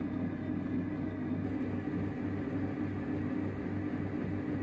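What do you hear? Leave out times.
Monsieur Cuisine Plus kitchen robot's motor and blade running at speed 2, stirring a thin milk, yeast and flour starter in its steel bowl.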